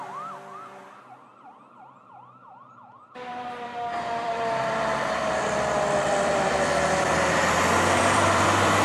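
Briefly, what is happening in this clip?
Fire truck sirens wailing, the pitch sliding slowly down and snapping back up, again and again.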